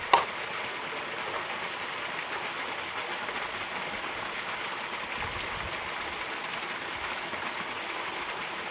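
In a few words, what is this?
running water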